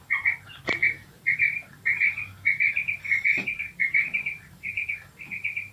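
Female quail calling: short chirping notes repeated quickly in pairs and triplets. Three sharp clicks cut in, about a half, three and five and a half seconds in.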